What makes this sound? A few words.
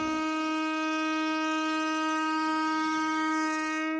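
train horn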